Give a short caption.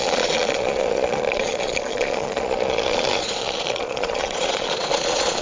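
Boosted electric skateboard rolling fast on pavement: a steady hum from its wheels and motor, with wind buffeting the microphone.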